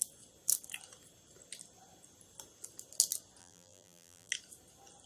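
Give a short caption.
In-shell peanuts being cracked open by hand and chewed.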